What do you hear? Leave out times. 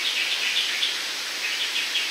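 Many birds chirping continuously in coconut palms, in rapid high notes, over a soft steady hiss of wind through the palm fronds.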